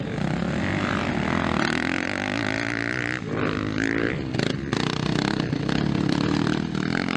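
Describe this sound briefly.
Motocross bike engines running hard as the bikes race past, the engine note rising and dropping through throttle and gear changes.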